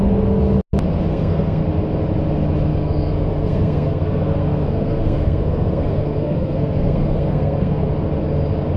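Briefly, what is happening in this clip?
Scania K230UB bus's five-cylinder diesel engine running steadily, heard from inside the passenger cabin as the bus drives along.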